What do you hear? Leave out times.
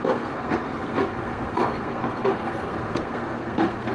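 Scattered light taps and clicks as pieces of food and wooden skewers are set into a stainless steel hot-pot pan, a few knocks ringing briefly against the metal.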